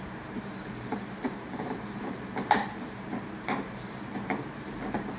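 English bulldog gnawing on a deer antler: irregular hard clicks and knocks of teeth on antler and antler on the floor, the loudest a little under three seconds in.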